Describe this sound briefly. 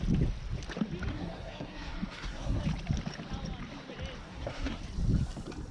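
Water sloshing and splashing around a canoe under way on a river, with paddle strokes and wind rumbling on the microphone; a few louder splashes stand out.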